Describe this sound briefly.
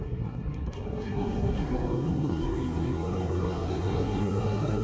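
Dodge Charger SRT Hellcat's supercharged 6.2-litre V8 under hard acceleration, heard from inside the cabin.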